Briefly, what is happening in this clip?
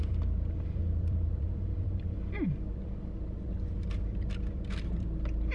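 Steady low rumble of an idling vehicle with faint scattered clicks.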